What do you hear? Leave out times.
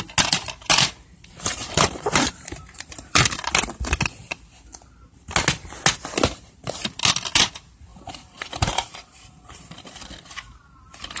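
Plastic DVD cases handled close to the microphone: irregular sharp clicks and snaps with bits of rustling as cases are opened, closed and turned over and discs are taken off their hubs.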